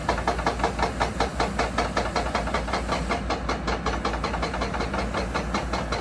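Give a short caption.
Heavy construction machinery at work.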